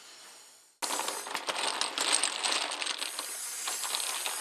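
A sharp hit right at the start that fades away, then, from about a second in, turned wooden tool handles clattering and knocking against each other as a hand rummages through them in a cardboard box.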